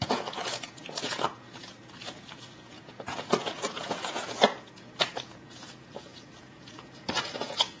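Foil trading-card pack wrappers crinkling faintly and intermittently as the packs are pulled out of the box and stacked by hand.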